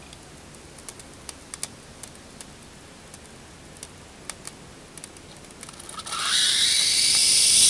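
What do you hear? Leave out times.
Brass Hero's engine (aeolipile) model boiling over a meths burner.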